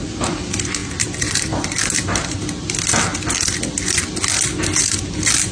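A cat gnawing on the rim of a wicker basket: irregular, faint crackling and creaking of the wicker under its teeth.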